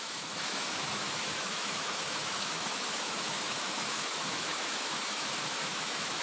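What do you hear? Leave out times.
Steady, noisy rush of water from a small cascade where a pond's outflow spills into a pool.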